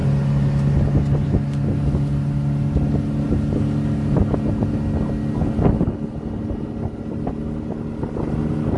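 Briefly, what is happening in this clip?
Small motorboat's engine idling steadily.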